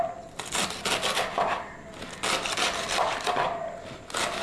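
Kitchen knife chopping spinach stalks on a wooden cutting board: a run of crisp cuts, about two a second and unevenly spaced.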